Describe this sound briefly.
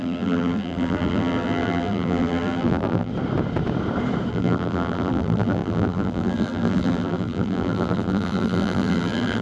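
Off-road vehicle's engine heard from on board while riding a dirt track, its pitch repeatedly climbing and dropping back with throttle and gear changes.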